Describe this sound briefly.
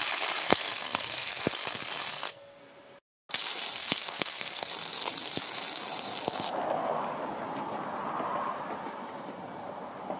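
Arc welder tack-welding a steel gusset to a mini trike frame.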